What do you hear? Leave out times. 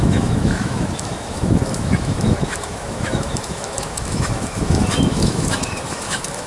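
Horse hoofbeats on arena sand.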